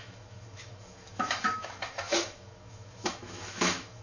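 Metal kitchen utensils clinking and knocking: a cluster of clinks with a short metallic ring, then a few separate knocks, the sharpest near the end.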